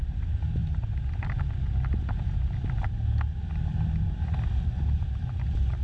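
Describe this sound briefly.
Stock Polaris ACE 570's single-cylinder engine running steadily as it drives a muddy trail, heard from inside the cab, with scattered short knocks and rattles from the rough ride.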